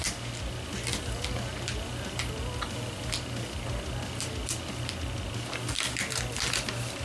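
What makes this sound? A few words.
snack wrapper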